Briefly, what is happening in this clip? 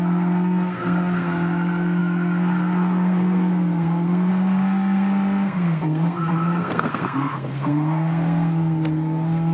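Toyota BEAMS 3S-GE four-cylinder engine of an AE86 drift car, heard from inside the cabin, held high in the revs.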